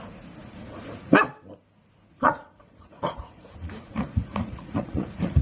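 French bulldog barking: single sharp barks about one and a half and two and a half seconds in, then a quick run of shorter barks and scuffles as it bounces about.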